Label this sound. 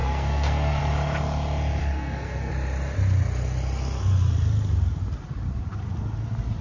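motor vehicle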